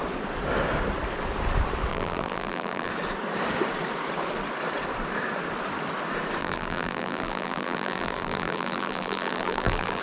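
Shallow river water running over rocks: a steady rushing of a small riffle or trickle.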